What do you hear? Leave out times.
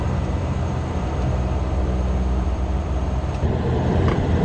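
Cessna 208B Grand Caravan's PT6A turboprop engine and propeller heard from inside the cabin on the ground, a steady drone.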